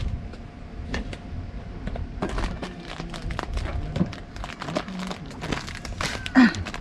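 Irregular light clicks and crinkles of plastic bottles being handled on a table.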